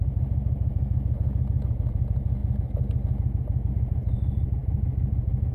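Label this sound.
motorcycle engine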